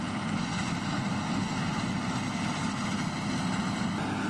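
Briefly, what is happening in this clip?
John Deere S690i combine harvester running steadily under load while harvesting wheat: a constant engine-and-threshing hum with several steady tones.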